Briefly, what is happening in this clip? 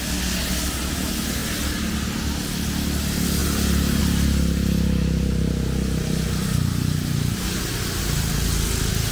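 Steady rain with passing road traffic.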